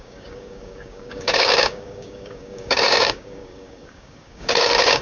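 An animal hissing: three short, harsh rasping bursts of about half a second each, roughly a second and a half apart.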